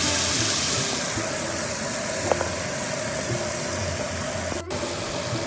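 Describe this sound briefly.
Chopped tomatoes and onions sizzling as they fry in oil in a pan, over a faint steady hum.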